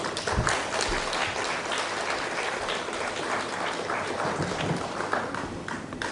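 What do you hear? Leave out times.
Audience applauding.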